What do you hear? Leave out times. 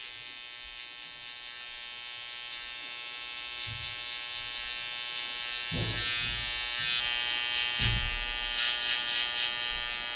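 Cordless T-blade hair trimmer buzzing steadily as it edges around the ear and along the neck hairline.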